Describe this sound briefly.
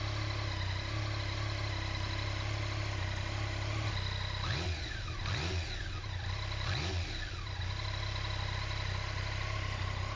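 Yamaha XSR900's inline three-cylinder engine running steadily at idle after an oil change, run to circulate the fresh oil before the level is checked.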